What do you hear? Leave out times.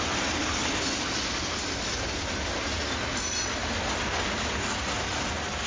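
Freight train cars rolling past close by: a steady, loud rumble and roar of steel wheels on the rails.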